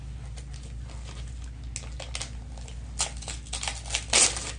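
Wrapping paper being torn and crinkled by small hands unwrapping a present. It is quiet at first, then comes a run of short rips and rustles from about two seconds in, the loudest near the end.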